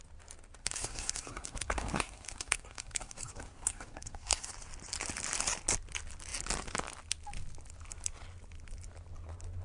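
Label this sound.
sandwich wrapper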